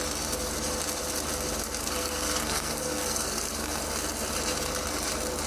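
Stick-welding arc burning a 7018 low-hydrogen electrode: a steady, dense crackle and hiss.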